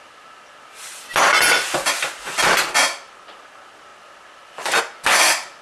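Small metal toy-tractor parts clinking and knocking as they are handled on a workbench. There is a run of clatters about a second in, then two sharp knocks near the end.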